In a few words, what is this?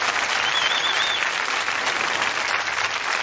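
audience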